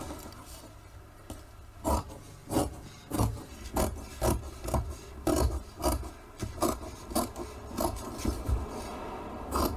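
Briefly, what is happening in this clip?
Scissors cutting through painted fabric along a paper pattern.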